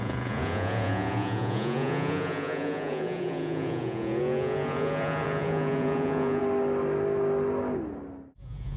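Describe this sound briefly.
Drag-racing car engines accelerating hard, the pitch climbing with brief dips at the gear changes.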